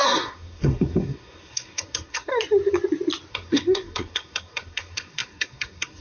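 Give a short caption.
Fingers tapping and knocking on a TV screen close to the microphone: rapid clicking with a dozen or so heavier thumps.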